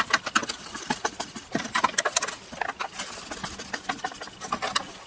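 Small irregular metal clicks and taps of a screwdriver and a 3/8 in wrench tightening 3/16 in AN3 bolts through a plastic box. A louder, brief scraping noise comes near the end.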